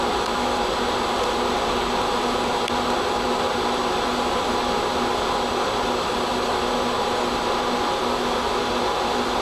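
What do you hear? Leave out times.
Steady hum of a stationary tram's onboard equipment, heard inside the cab, with a few steady tones over a noise haze.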